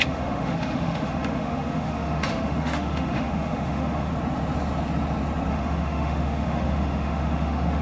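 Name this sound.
car interior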